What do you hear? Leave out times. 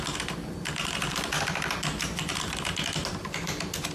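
Logitech G Pro mechanical keyboard with tactile Romer-G switches being typed on: fast runs of key clicks broken by several short pauses.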